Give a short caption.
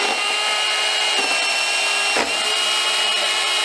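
Bosch EasyCut 12 cordless nano-blade saw running at speed and cutting through hard plastic, a steady high whine.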